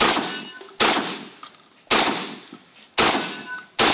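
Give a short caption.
Benelli semi-automatic 12-gauge shotgun fired rapidly.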